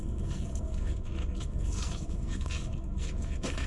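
Steady low rumble inside a car's cabin, with faint scrapes and clicks as food is picked out of a takeout container and eaten. There is a sharper click near the end.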